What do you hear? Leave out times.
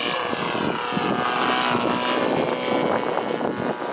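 DLE 40cc twin-cylinder boxer gasoline engine of a large radio-controlled Extra 300 aerobatic plane in flight, its stock barrel mufflers fitted with silencers. The engine note rises and falls in pitch as the plane manoeuvres.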